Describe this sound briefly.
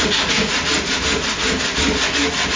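Hand tool scraping and shaving wood from a wooden steering-oar blade: fast, rough rasping strokes in several stretches.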